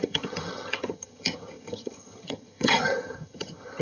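Small scattered metallic clicks and scrapes of a tiny circlip being worked off the height-adjustment rod inside a Hayter mower's body, with one sharper click about three seconds in.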